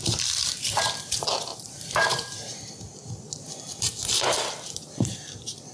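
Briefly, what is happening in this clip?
Chef's knife cutting through a whole onion on a plastic cutting board: a handful of separate crunching cuts and taps of the blade on the board, at uneven intervals.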